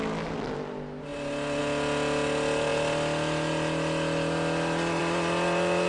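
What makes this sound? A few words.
car engine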